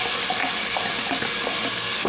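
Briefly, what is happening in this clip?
Chopped onions sizzling in hot oil in a non-stick pot.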